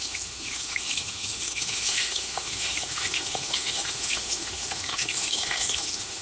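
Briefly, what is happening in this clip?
Tamarind water poured from a steel bowl into an aluminium pot of fried onions and tomatoes, splashing and trickling into the masala.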